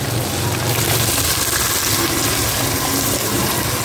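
Soaked split urad dal poured from a clay bowl into hot oil and masala in a clay pot, sizzling steadily; the hiss swells about a second in and then holds.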